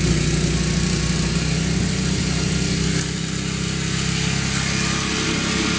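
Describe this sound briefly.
MTD snowblower's Tecumseh engine running steadily under load while throwing heavy wet snow.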